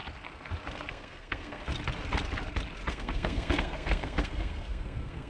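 Mountain bike riding over rough trail: tyres rumbling over dirt and rocks, with many short clicks and rattles from the bike. The rattling gets louder and denser about one and a half seconds in.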